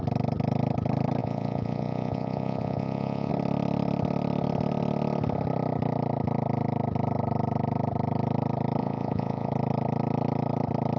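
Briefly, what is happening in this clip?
Honda CD70's freshly reassembled single-cylinder four-stroke engine running steadily just after a kick start, test-run to check its sound after the cylinder rebuild.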